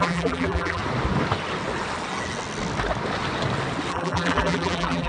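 Sea surf washing against shore rocks, with wind buffeting the microphone in an uneven low rumble.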